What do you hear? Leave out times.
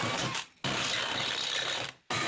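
Electric drill boring into metal, in four runs that break off abruptly.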